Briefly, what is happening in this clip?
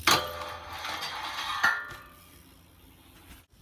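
BMX bike rolling over pavement with its rear hub ticking as it coasts.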